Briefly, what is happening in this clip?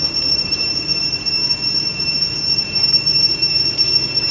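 Steady, high-pitched insect chorus: one unbroken shrill tone with a stronger, higher one above it.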